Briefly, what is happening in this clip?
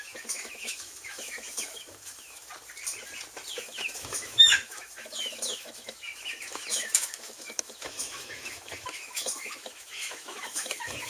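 A small flock of young chickens chirping and clucking, with frequent sharp clicks and rustles.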